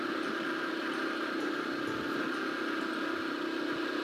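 Motorcycle engine running steadily while riding at an even speed, a constant drone with no change in pitch.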